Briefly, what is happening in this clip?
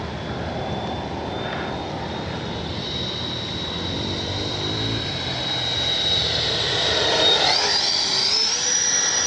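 Freewing Mirage 2000 V2 RC jet's 80 mm twelve-blade electric ducted fan whining in flight.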